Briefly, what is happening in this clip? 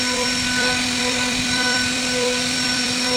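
CNC router spindle running with a steady whine as its bit carves a hardwood cot panel.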